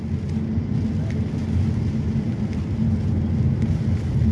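Low steady rumble of a car heard from inside its cabin, with a steady hum underneath.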